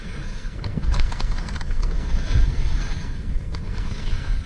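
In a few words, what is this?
skis on snow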